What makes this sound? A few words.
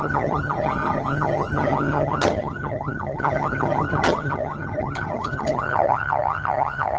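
siren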